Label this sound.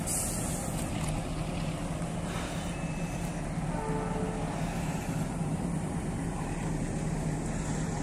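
diesel engine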